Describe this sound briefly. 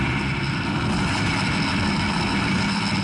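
Sherp amphibious ATV's Kubota four-cylinder diesel engine running steadily as the machine drives over snow, with wind and tyre noise at an outside-mounted camera.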